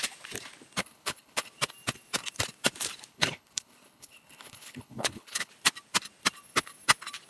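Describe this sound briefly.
Machete-type digging blade chopping and scraping into soil and roots around a cu li (golden chicken fern) rhizome.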